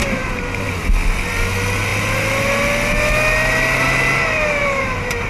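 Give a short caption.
Daimler Ferret scout car's engine and drivetrain accelerating through the gears, the whining note climbing steadily and dropping at each of three gear changes.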